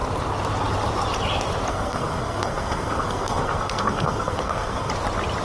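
Small wood campfire crackling with scattered sharp pops, over a soft hiss of liquid being poured from a can into a mug.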